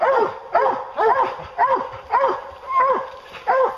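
English hound barking at a treed black bear: short, loud barks, each rising and falling in pitch, about two a second in a steady rhythm. This is the bark hunters listen for when the bear is treed.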